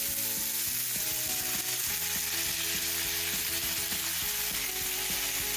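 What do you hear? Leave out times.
Chicken breast pieces frying in butter and garlic in a nonstick pan.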